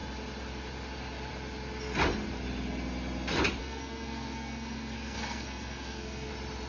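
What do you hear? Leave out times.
Rear-loader garbage truck's diesel engine running steadily.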